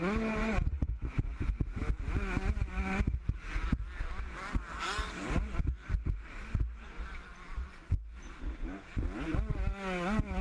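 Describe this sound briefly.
Motocross bike engine revving hard and dropping back again and again as it accelerates, shifts and slows around a dirt track. Heavy wind rumble and frequent knocks from the bumps come through the helmet-mounted camera.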